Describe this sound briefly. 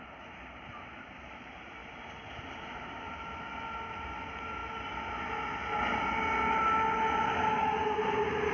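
WAG-9H electric locomotive and its container freight train approaching and passing at speed.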